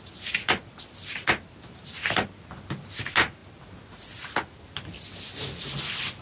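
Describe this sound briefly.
Tarot cards being drawn from a fanned-out deck and laid down on a cloth-covered table.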